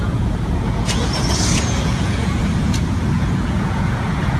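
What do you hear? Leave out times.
Road traffic on the street beside the track: a steady low rumble of passing cars, with a few faint ticks.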